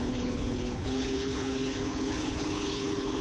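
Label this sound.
steam whistle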